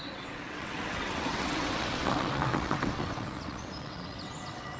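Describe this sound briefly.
A passenger car drives past and over a railway level crossing, its tyre and engine noise swelling and fading.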